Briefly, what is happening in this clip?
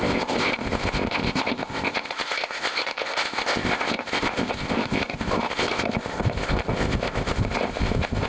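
A camera hanging loose from its broken mount on a mountain bike, rattling and knocking without pause as the bike rides over rough trail.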